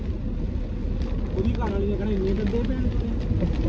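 Steady low rumble of road and engine noise inside a moving car's cabin, with people's voices over it.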